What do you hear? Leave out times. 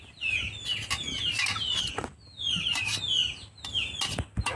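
Chickens calling: a string of short, high calls that fall in pitch, repeated many times, with a few sharp clinks of a spoon against a steel plate.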